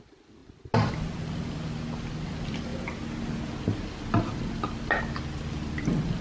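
A few light clicks and taps of eating utensils against dishes during a meal, over a steady low hum. They begin after a sharp click about half a second in.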